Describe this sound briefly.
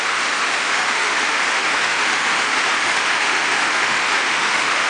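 Large audience applauding in a concert hall.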